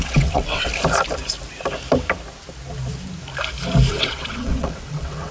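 Knocks and clicks of fishing rods and gear being handled in a kayak, a few sharp ones about a second apart, over a steady low rumble.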